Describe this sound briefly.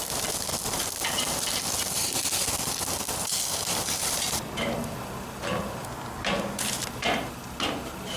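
Food sizzling and crackling over live mesquite charcoal on a kettle grill.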